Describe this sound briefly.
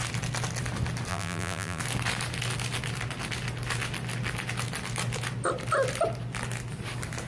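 Rustling and scratchy clicking as a Moyen poodle puppy mouths, tugs and scrabbles at a plush toy on a rug.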